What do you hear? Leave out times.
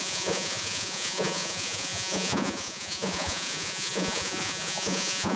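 Punch press cycling continuously, stamping parts from steel coil strip.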